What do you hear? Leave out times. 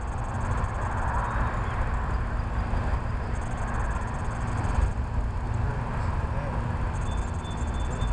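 Steady low outdoor rumble, with a few short chirps that rise and fall in pitch scattered through it and patches of faint high hiss.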